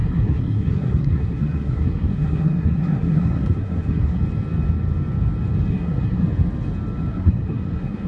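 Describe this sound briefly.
Airliner engines at takeoff power heard inside the cabin.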